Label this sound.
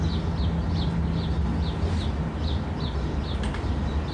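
bird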